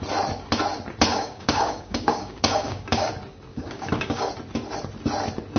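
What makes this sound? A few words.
spoon stirring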